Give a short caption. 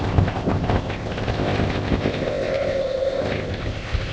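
Heavy wind buffeting the microphone on a moving scooter, over the rumble of road traffic.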